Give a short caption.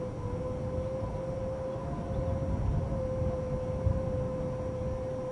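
Wind howling through an electric transformer box: one steady whistling tone that wavers slightly in pitch, with a fainter tone an octave above, over low gusting wind noise.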